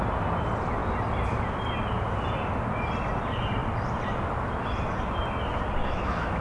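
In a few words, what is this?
crow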